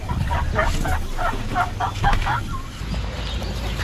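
Asian elephants chirping during a greeting: a quick series of short squeaky calls, about four a second, lasting a couple of seconds and then stopping.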